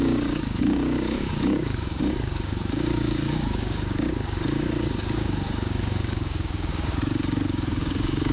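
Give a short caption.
Husqvarna FE 501 enduro motorcycle's single-cylinder four-stroke engine being ridden, its pitch rising and falling continuously with the throttle.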